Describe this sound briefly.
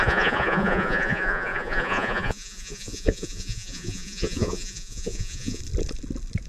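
Seawater sloshing and splashing around the camera at the surface and underwater, in uneven bursts.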